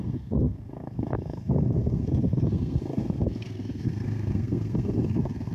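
Small dirt bike engine running as the bike rides closer, settling into a steady note from about two seconds in. A few sharp thumps come in the first second and a half.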